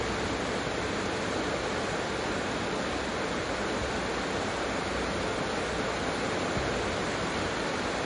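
Heavy rain falling in a steady downpour, an even hiss of rain with no breaks.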